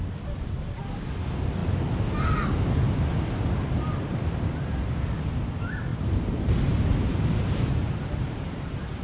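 Heavy wind gusting over the microphone with the steady rush of surf, swelling twice.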